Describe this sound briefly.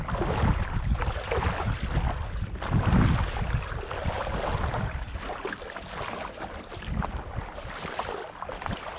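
Kayak paddles dipping and splashing in lake water, stroke after stroke.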